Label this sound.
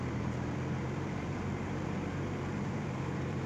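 backhoe loader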